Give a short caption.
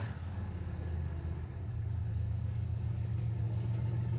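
1990 Chevrolet Camaro's engine on a test start.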